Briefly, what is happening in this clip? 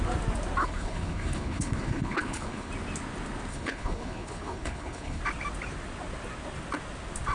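Chickens giving short, scattered clucks and squawks.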